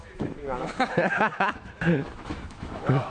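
Men's voices talking and calling out in a large hall.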